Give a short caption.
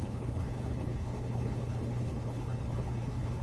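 A steady low mechanical hum, with a few faint clicks and smacks from eating rice and meat by hand.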